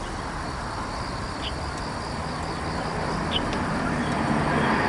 吳江村, Fuli Township - Birds and Traffic Sound
Birds singing, Traffic Sound, Near Highway
Zoom H2n MS+XY